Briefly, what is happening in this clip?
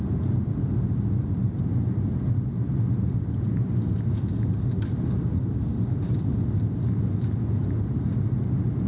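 Steady low rumble inside the cabin of an Airbus A350-941 climbing out after take-off: its Rolls-Royce Trent XWB engines and the airflow.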